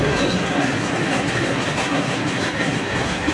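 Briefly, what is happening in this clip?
CSX freight train's cars rolling past at close range: a loud, steady rumble and clatter of steel wheels on the rails, as gondolas, covered hoppers and tank cars go by.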